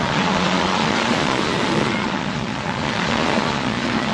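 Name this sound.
ocean waves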